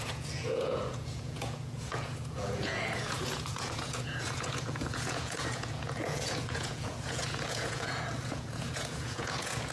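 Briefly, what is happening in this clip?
Scissors snipping through notebook paper in short, irregular cuts, with the paper rustling and crinkling as it is turned in the hand. A steady low hum runs underneath.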